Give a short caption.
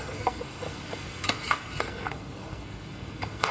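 Food sizzling in hot oil in a cooking pot while a spoon stirs it, clacking and scraping against the pot at irregular intervals.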